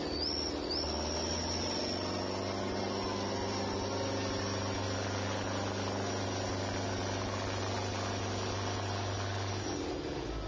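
Two tractors' diesel engines running flat out under heavy load as they pull against each other in a tractor tug-of-war, with a high steady whine over the engine sound. The engines ease off about nine and a half seconds in.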